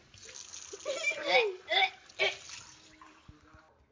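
Water running from a kitchen tap into a stainless steel sink, stopping about three seconds in.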